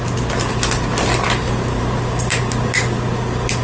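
Small clicks and taps of makeup containers being handled, with three sharper clicks in the second half such as a round powder compact case makes when it is picked up and opened.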